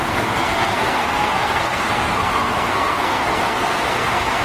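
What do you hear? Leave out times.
Electric train passing through a station at high speed, without stopping.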